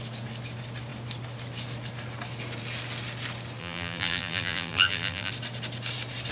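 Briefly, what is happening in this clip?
Cloth dampened with isopropyl alcohol wiping old thermal paste off a laptop's CPU and GPU chips.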